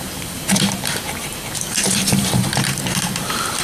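Small plastic clicks and rattles from the pinwheel windmill's hub as the plastic retaining clip is pushed back onto the spindle: one click about a second in, then a quick run of light clicks in the second half.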